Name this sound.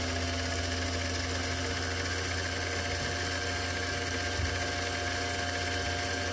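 lathe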